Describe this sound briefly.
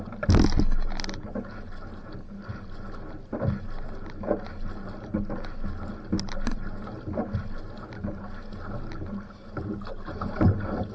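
Outrigger canoe (va'a) paddled at sprint pace: the paddle catches and pulls through the water.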